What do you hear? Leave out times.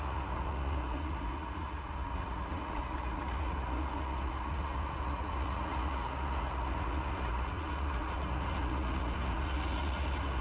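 Motorcycle running on the move, its engine mixed with wind rushing over the microphone and road noise.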